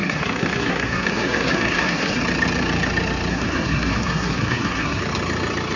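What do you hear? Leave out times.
A motor engine running steadily at idle, a low even hum over background noise.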